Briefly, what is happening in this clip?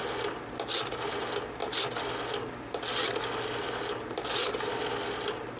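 Rotary telephone dial on a RadioShack 43-326D corded phone being pulled around and let go digit by digit, its return mechanism sending out runs of sharp clicks. A steady tone runs under the clicks.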